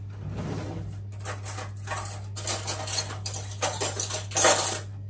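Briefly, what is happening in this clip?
Kitchen utensils and dishes clinking and scraping.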